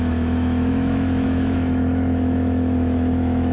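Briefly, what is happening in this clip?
ATV engine running at a steady speed.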